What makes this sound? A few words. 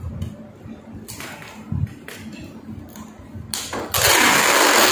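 adhesive tape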